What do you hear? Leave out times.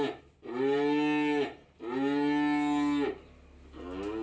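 Young Simmental calf mooing.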